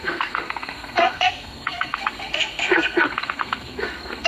Fuyang Eco Park, Taipei City, Taiwan - Frogs chirping
In the park, Frog sound, Ecological pool
Zoom H2n MS+XY